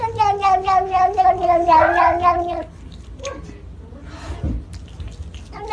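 A domestic cat giving two long, drawn-out yowling meows, each falling slightly in pitch and wavering with an even pulse. The first ends about two and a half seconds in, and the second starts about five and a half seconds in.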